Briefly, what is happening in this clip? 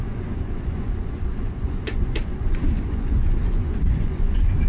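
Cabin noise inside an intercity coach driving on wet roads: a steady low rumble of engine and tyres.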